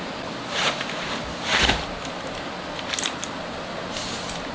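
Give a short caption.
Handling noise from a camera tripod being set up close to the microphone: a series of short swishing scrapes and a few light clicks.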